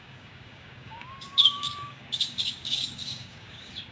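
Wild birds chirping: a quick series of short, high chirps starting about one and a half seconds in, after one drawn-out whistled note that rises and then holds.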